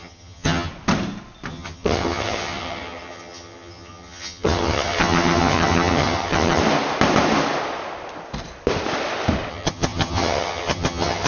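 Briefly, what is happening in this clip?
AR-15-style semi-automatic rifles fired in quick strings of shots, with short pauses between strings.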